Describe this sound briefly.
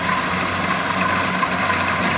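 Kubota DC70 rice combine harvester's diesel engine running steadily under load, with the continuous whirr of its cutting and threshing gear, as it harvests standing rice.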